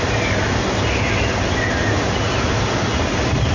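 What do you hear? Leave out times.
Outdoor night ambience: a steady low hum and background noise, with many short, faint chirps scattered through it.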